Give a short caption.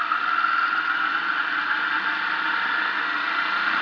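Motorcycle engine running under way, with wind noise.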